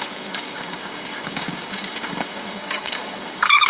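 Soft crinkling and tapping of baking paper on a baking tray as fingers press and pinch the rim of pide dough. Near the end there is a brief high-pitched squeak, the loudest sound.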